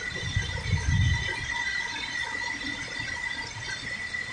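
Steady rain hiss with a constant high, thin tone running through it and a brief low rumble about a second in.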